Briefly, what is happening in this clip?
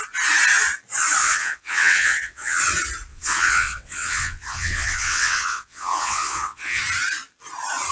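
Sticky lint roller rolled back and forth across the black cloth table surface, picking up lint.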